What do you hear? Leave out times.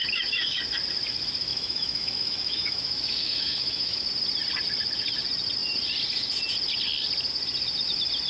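A steady high insect drone, like a cricket chorus, with birds calling over it now and then.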